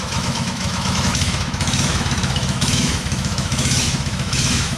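179cc LCT single-cylinder snowblower engine on a Coleman CC100X mini bike running steadily just after a pull start, with no head gasket fitted. Its sound rises and falls slightly about once a second.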